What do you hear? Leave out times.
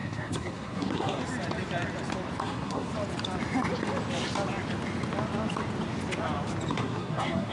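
Outdoor tennis-court ambience: faint, indistinct talk with scattered sharp knocks of tennis balls being struck and bouncing, at irregular intervals.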